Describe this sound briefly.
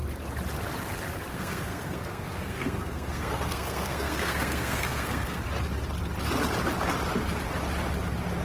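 Steady low engine rumble of a boat, with wind buffeting the microphone and water washing.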